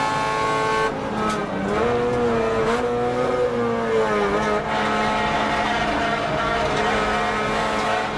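Car engine heard from inside the cabin on a race circuit, holding steady revs at first. About a second in, the note drops, then rises and wavers as the car goes into a corner, with a few sharp clicks.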